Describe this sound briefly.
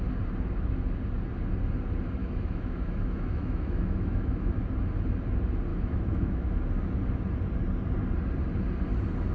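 Steady road noise inside a moving car's cabin: tyres and engine running at cruising speed, a constant low rumble.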